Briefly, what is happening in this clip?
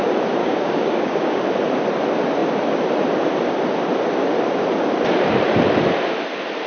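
River rapids rushing steadily over a rocky bed.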